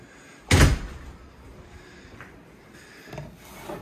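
A door swinging shut with a single loud bang a little under a second in, ringing briefly, then quiet room sound with a few faint knocks near the end.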